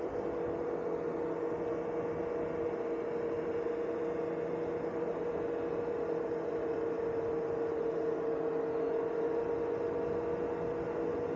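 Electric bike's motor whining at one steady pitch while cruising at a constant speed, over a steady rush of wind and road noise.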